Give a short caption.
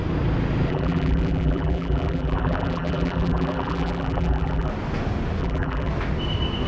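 Street ambience.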